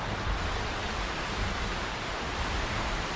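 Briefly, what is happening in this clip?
Wind buffeting the microphone during the open chairlift ride: a steady hiss with a gusty low rumble that swells and fades.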